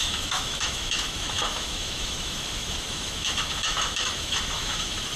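Short metallic clicks and clinks of tongs and stainless steel pans being handled on an induction hob, in two loose clusters about three seconds apart, over a steady kitchen hiss.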